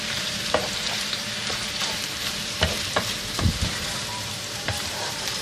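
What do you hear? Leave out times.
Julienned beef, onions and peppers sizzling steadily in a nonstick frying pan as they are stirred with a wooden spatula.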